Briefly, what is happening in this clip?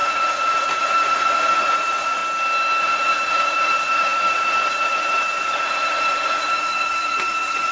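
CNC milling machine's end mill cutting an aluminium workpiece: a steady high-pitched whine over a hiss.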